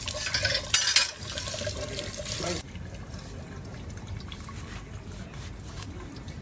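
Tap water running and splashing onto an eggplant held under the faucet, with a brief louder splash about a second in; the water cuts off abruptly about two and a half seconds in. After that only faint light clicks as a knife slits the eggplant's skin.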